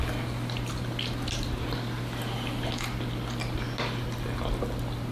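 Close-miked eating sounds: soft chewing and squishy mouth noises, with a few sharp clicks of metal forks against glass and ceramic bowls, over a steady low hum.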